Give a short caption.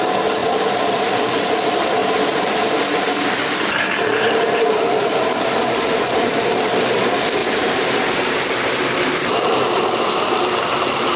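Many glass marbles rolling together through corrugated plastic pop tubes and along segmented plastic track: a dense, continuous rattling.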